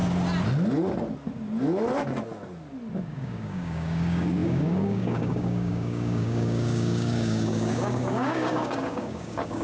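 Lamborghini supercar engines (a blue Aventador's V12, then a black Huracán STO's V10) running while crawling past, blipped into several quick revs that rise and fall, about a second in, at two seconds, near five seconds and again near the end.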